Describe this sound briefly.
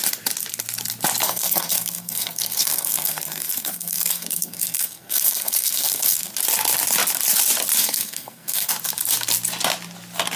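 Plastic shrink wrap being torn and crinkled off a plastic DVD case.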